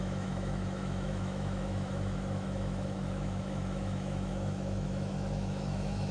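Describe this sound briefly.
Honda 5518 tractor's engine running steadily under load while it drives a front-mounted snowblower through compacted snow.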